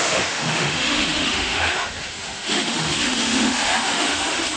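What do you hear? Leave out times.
Garden hose spray nozzle jetting water onto an aluminum boat hull and trailer, a steady spraying and splashing rinse.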